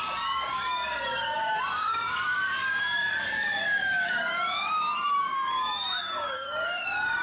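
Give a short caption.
Several police sirens wailing.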